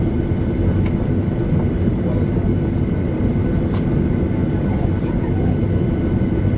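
Steady cabin noise of a Boeing 737 on the ground, its twin CFM56 turbofans idling: an even low rumble with a steady whine, heard from inside the cabin by a window. A couple of faint clicks about half a second in and about three and a half seconds in.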